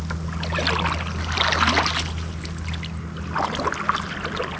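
Sea kayak being paddled on calm water: soft splashes of the paddle blades dipping in a few times, with water trickling along the hull over a steady low hum.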